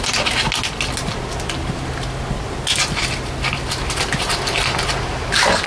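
Scissors snipping into a paper muffin cup, with the paper crinkling: a quick run of crisp snips in the first second, then short clusters of snips, the loudest near the end.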